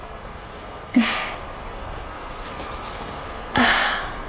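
Two breathy sighs, about a second in and near the end, each starting with a short voiced onset and trailing off, over a faint steady outdoor ambience with a few short bird chirps.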